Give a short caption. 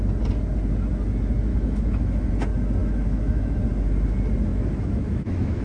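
New Holland combine running steadily at harvest, heard as a constant low drone.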